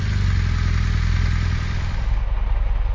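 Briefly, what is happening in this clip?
Adventure motorcycle engine running at a low idle, with about five short throttle blips whose revs rise and fall back as the bike is pivoted around on its clutch and throttle in an elephant turn.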